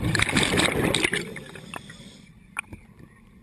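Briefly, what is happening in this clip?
Scuba diver breathing through a regulator underwater.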